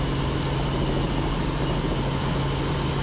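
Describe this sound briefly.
Helicopter running steadily in flight or at hover: a constant engine and rotor drone with a strong low hum and a faint steady high whine.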